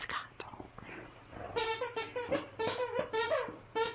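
Plush squeaky toy squeezed repeatedly in a dog's mouth: a short breathy burst at the start, then from about halfway in a quick run of squeaks, several a second.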